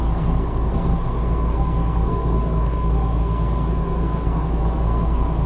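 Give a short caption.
Steady low hum and hiss of recording background noise, with a faint steady whine and no other sound event.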